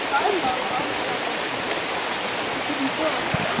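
Steady rush of a forest creek flowing along the trail, with faint voices in the distance early on.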